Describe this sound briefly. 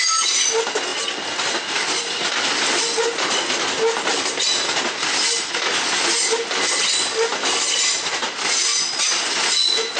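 An R160B subway train built by Alstom rolls slowly past while arriving at the station: a steady run of wheel clicks over the rail joints, with short high wheel squeals now and then.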